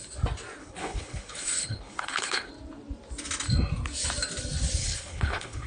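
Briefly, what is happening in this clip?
Scattered light metallic clinks and knocks as a metal tube farm gate is handled and closed.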